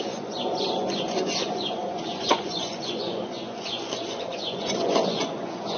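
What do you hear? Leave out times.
A chef's knife slicing through grilled pork on a wooden end-grain cutting board, with repeated taps and knocks of the blade on the wood.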